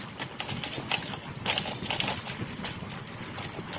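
An irregular clatter of hard clacks and knocks, a few a second, over a steady hiss.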